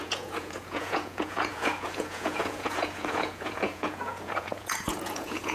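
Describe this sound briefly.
Close-miked eating of crispy fried food, a fried chicken sandwich and onion rings: irregular crunchy bites and chewing throughout.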